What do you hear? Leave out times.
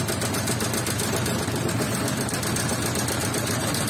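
Zanussi front-loading washing machine running with its door open, the drum turning and flinging water out with a loud, fast rattle.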